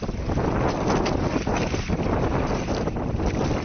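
Wind buffeting the microphone over a steady low rumble aboard a small fishing boat at sea, with a few light knocks.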